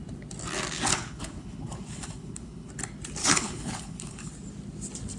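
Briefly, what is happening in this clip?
A hardcover picture book being handled, opened and its pages turned: paper rustling with a few sharp knocks.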